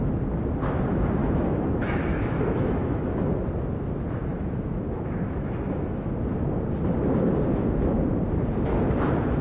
A windy elevator ride with rocks reverberating on the frame as they clatter along the sides.